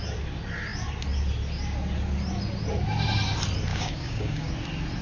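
A goat bleating once, faintly, about halfway through, over a string of short high bird chirps repeating about twice a second.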